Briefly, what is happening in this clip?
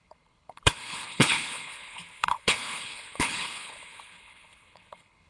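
Rifle shots on a firing line.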